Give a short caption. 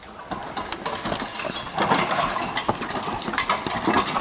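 A team of draft horses hauling a log on a wheeled logging arch uphill.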